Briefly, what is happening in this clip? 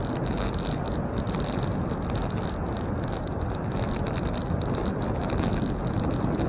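Steady rush of wind on the microphone with tyre and road noise from a moving bicycle, and faint small ticks and rattles.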